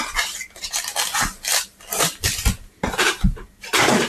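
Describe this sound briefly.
Cardboard blaster box of trading cards being opened and its foil-wrapped packs taken out and laid down: a run of irregular crinkles, rips and light taps.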